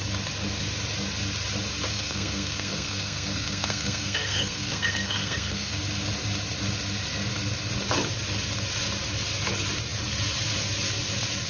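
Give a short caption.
Fried rice sizzling in a nonstick wok as it is stirred and tossed with a spatula, a steady frying hiss with a low hum underneath.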